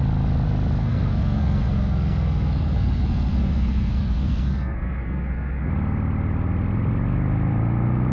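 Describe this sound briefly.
Harley-Davidson Ironhead Sportster V-twin engine under way, its pitch rising and falling again and again as the bike accelerates and shifts.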